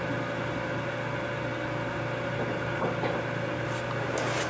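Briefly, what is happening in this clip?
Steady low electrical hum of room tone.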